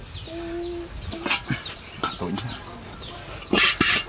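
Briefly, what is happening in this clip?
Scattered knocks and clicks of a wok being handled and ingredients chopped on a wooden block.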